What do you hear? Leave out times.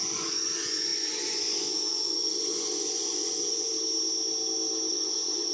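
Align T-Rex 450 electric RC helicopter, its motor and rotor giving a steady high whine in flight.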